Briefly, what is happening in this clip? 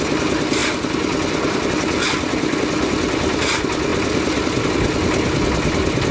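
Concrete mixer running steadily, its engine and turning drum making a continuous mechanical drone.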